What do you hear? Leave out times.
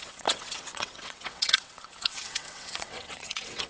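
Close-miked eating of a giant cheese ball, a baked bread ball filled with stretchy cheese: biting into the crust and chewing, with many short clicks and smacks.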